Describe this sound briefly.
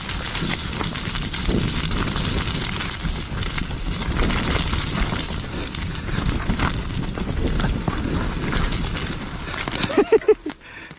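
Mountain bike rolling down a rough dirt trail: the tyres crunch over dirt and stones and the bike rattles, as a dense, crackly rumble.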